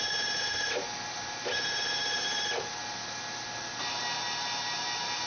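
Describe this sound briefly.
Stepper motors of a Probotix Fireball V90 desktop CNC machine driving the lead screws as the axes jog: a steady whine of several held tones. The tones change.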